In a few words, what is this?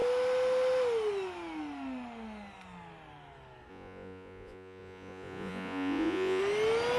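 vacuum cleaner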